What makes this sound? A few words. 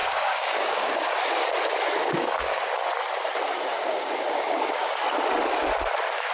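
sea waves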